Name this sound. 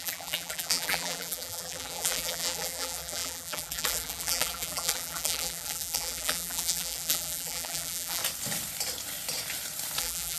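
frying egg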